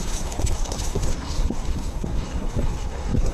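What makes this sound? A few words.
footsteps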